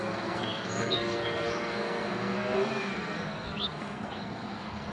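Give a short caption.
A motor vehicle's engine running, its pitch drifting a little.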